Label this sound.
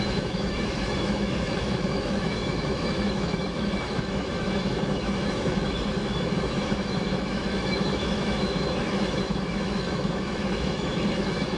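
freight train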